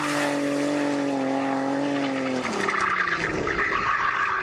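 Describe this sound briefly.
BMW sedan being drifted: its engine revs rise and dip again and again, held high for long stretches between quick drops, with tyres squealing and skidding.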